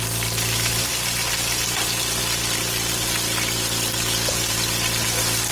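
Sliced chicken breast pan-searing in hot oil in a frying pan, a steady sizzle with fine crackling. A single click sounds a little under two seconds in.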